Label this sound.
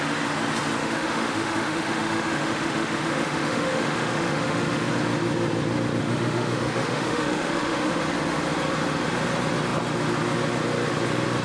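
motorcycle engine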